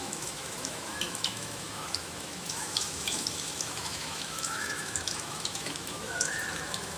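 Oil sizzling steadily in a frying pan as egg-coated chicken kebabs fry, with many small scattered crackles and pops.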